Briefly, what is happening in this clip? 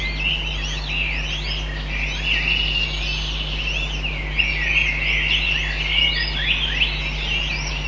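Northern goshawk chicks peeping constantly in a rapid stream of high, short cheeps, begging while the mother feeds them at the nest. A steady low electrical hum runs underneath.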